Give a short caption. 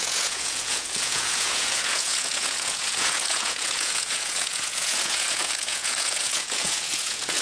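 Kitchen handling sounds: loud plastic crinkling and rustling with scattered clicks and knocks.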